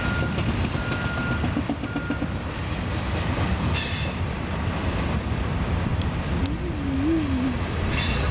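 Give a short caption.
Norfolk Southern mixed freight train's cars rolling steadily past, with the rhythmic clatter of wheels over the rails.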